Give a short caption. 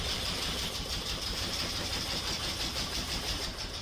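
A fishing boat's deck-mounted inboard engine running steadily under way, loud, with a rapid, even pulse.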